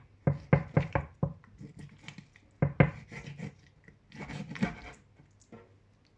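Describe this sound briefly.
Kitchen knife cutting raw chicken thighs off the bone on a wooden cutting board: irregular short knocks and scraping strokes of the blade against the board, with brief pauses between them.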